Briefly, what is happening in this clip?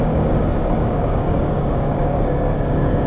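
Yamaha Exciter 155 VVA's single-cylinder engine pulling hard through the gears.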